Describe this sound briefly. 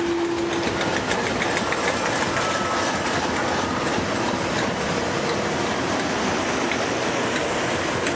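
English Electric Class 37 diesel-electric locomotive's V12 diesel engine working hard as the train pulls away past the platform.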